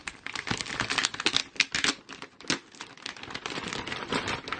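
Large clear plastic bag crinkling and rustling as it is handled and lifted in a cardboard box: a rapid, irregular run of crackles.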